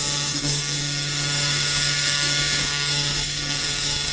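AC TIG welding arc on aluminium, a steady electrical buzzing hum as a bracket is welded onto an aluminium radiator.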